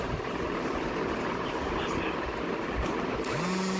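Steady room noise with faint murmuring voices. Near the end a short low tone rises, holds and falls.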